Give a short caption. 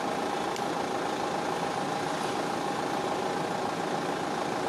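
A steady mechanical drone with a held hum, unchanging throughout.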